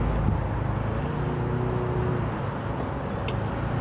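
A steady low droning hum with several even tones, and one sharp light click about three and a half seconds in as plastic engine-bay parts are handled.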